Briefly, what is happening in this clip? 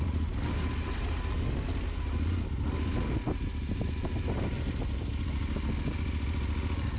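On-board sound of an adventure motorcycle's engine running steadily at low speed off-road.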